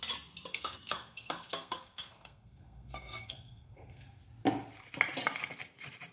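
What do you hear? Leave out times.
Metal spider strainer clinking and scraping against a wok as fried food is lifted out.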